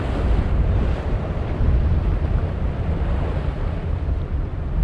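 Steady wind rumbling on the microphone over the wash of water, as a Vanquish motor yacht cruises past at low speed.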